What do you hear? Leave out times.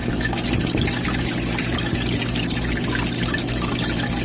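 Aquarium filter water splashing and trickling into the tank surface, with a low steady hum from the pump underneath and an occasional sharper splash.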